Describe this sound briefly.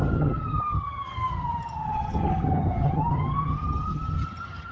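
Emergency vehicle siren wailing.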